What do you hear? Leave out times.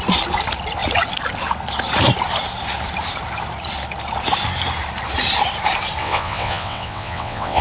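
Water lapping and splashing as fur seals swim and surface close by, with a few short sharp splashes.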